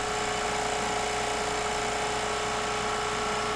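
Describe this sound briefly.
Vevor RR500 refrigerant recovery machine running steadily on its slow recovery setting, a constant mechanical hum with a steady whine, as it pumps refrigerant into the recovery tank.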